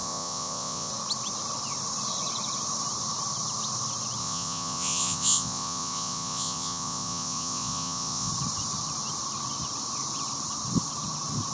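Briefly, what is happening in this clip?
Steady outdoor ambience dominated by a continuous high-pitched insect drone, with a few short bird chirps.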